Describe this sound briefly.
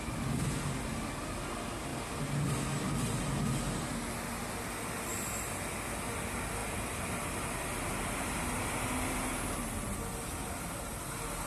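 Heavy military vehicles driving past, a steady rumble of engines and tyres that swells louder a few times.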